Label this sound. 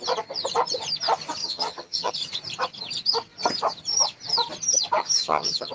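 chick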